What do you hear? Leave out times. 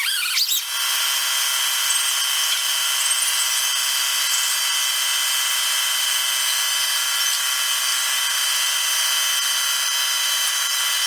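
Small right-angle die grinder with a sanding disc, blending the weld on an outboard propeller blade.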